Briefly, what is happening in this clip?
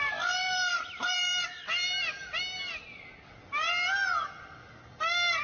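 Peacock calling.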